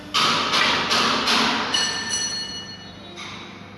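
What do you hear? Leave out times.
Metal being handled on a steel workbench.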